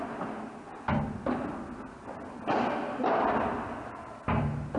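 Padel rally: the ball struck by rackets and bouncing, about five sharp pops at irregular spacing, each one echoing in a large hall.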